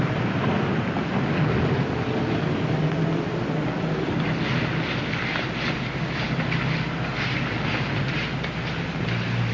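Steady hiss and low hum of an old TV soundtrack, with a run of soft, irregular scratchy sounds in the second half.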